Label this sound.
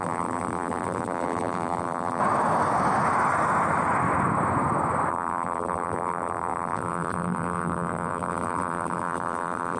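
jet engine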